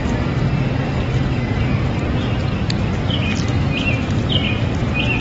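Outdoor ambience: a steady low rumble, and from a little past halfway a bird repeating a short chirped call about every half second, five or so times.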